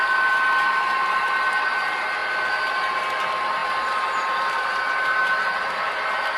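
Model Canadian Pacific SD70ACU locomotive running steadily on the layout: an even whine from its small motor and drive, with a hiss of wheels rolling on the track.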